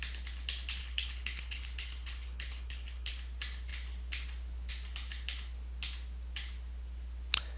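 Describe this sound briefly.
Computer keyboard keys tapped in quick, irregular runs as lines of a file are deleted in a text editor.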